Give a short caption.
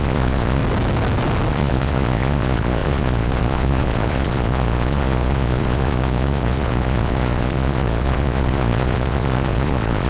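Harley-Davidson Sportster Seventy-Two's V-twin engine running at a steady cruise through loud pipes, mixed with heavy wind rush on the microphone of a bike-mounted camera.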